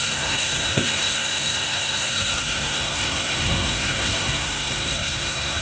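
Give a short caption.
Reading & Northern 4-6-2 Pacific steam locomotive No. 425 hissing steam steadily while it is turned on a turntable, with a steady high whine over the hiss and a few light clicks.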